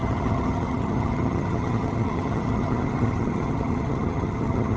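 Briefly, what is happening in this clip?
Heavy dump truck's diesel engine running steadily, with a high whine, while the hydraulic hoist slowly raises the loaded bed to tip it; the engine note steps up slightly early on. Late on there is a short loud knock, after which the sound goes quieter.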